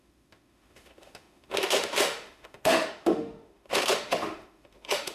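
Nerf Rival Kronos spring blaster being handled off-camera: four loud clattering bursts of priming slides and clacks about a second apart, beginning about one and a half seconds in, with one sharp snap about two and a half seconds in.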